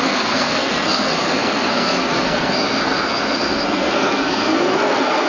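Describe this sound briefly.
Steady city street noise of passing streetcars and traffic.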